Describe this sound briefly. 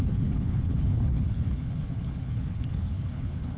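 Thunder rumbling low and slowly fading.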